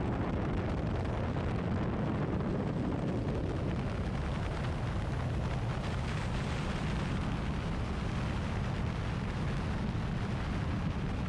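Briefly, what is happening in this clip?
Loud, steady rush of freefall wind buffeting a skydiving camera's microphone.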